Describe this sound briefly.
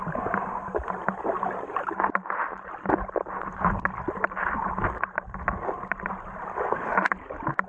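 Muffled water sloshing and gurgling heard through a camera held just below the surface, with many small clicks and knocks.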